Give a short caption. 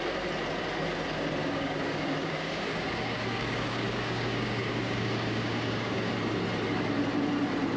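Ford Model T's four-cylinder engine idling steadily inside an enclosed cargo trailer.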